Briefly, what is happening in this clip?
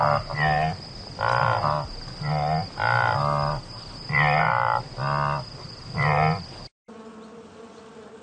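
Scimitar oryx calling: about eight short, low calls, mostly in pairs, over a steady high-pitched whine.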